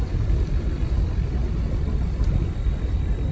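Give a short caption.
Small river shuttle boat's motor running with a steady low rumble, heard from on board as the boat comes in alongside a pier.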